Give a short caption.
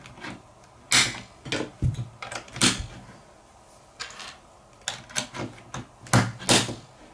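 K'nex plastic rods and connectors clicking as they are snapped together and handled on a wooden tabletop: an uneven run of sharp clicks.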